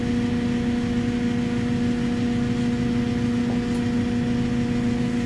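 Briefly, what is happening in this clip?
Steady electric hum inside a Golden Dragon Astar electric city bus: one constant pitched tone with its overtones over a low rumble.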